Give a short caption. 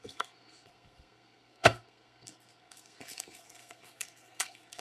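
Trading card packs being opened and handled: scattered rustles and crinkles of pack wrappers and the clicks and slides of cards being sorted, with a few sharper knocks among them.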